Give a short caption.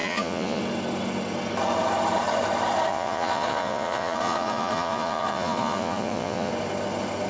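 Bandsaw running with a steady motor hum while its blade cuts a curved line through a thin wooden board.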